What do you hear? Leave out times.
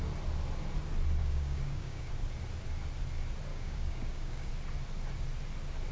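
A steady low rumble with a faint hiss above it.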